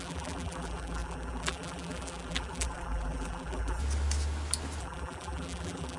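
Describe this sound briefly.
Origami paper being folded and creased by hand: scattered small crinkles and clicks of the paper.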